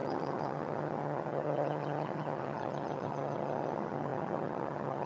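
Steady rumble of distant road traffic and wind. Faint, quick bird chirps come in short runs a few times.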